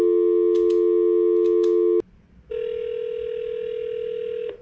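Apartment entry call box sounding through its speaker: a loud, steady two-note ringing tone for about two seconds, then after a short gap a quieter single steady tone for about two seconds, which ends as the entry door is released. A few faint clicks come over the first tone.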